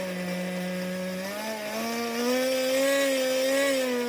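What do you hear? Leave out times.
Pro .15 nitro glow engine, a small single-cylinder two-stroke, running steadily on the bench.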